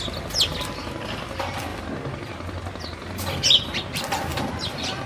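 House sparrows chirping faintly: a short chirp about half a second in, the loudest near the middle, then a scatter of quick chirps.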